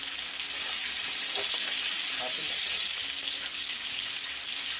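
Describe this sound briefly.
Sliced onions sizzling loudly and steadily as they fry in hot mustard oil in a wok. A metal spatula stirs them, with the odd light scrape against the pan.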